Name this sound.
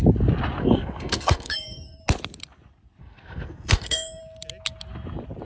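revolver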